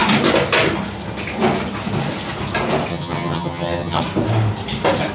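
Metal spoon knocking and scraping against a large aluminium cooking pot while stirring, in a run of quick clanks about half a second in and single knocks after that.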